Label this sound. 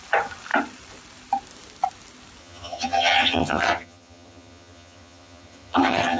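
spatula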